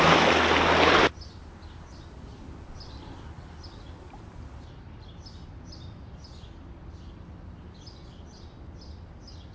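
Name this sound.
birds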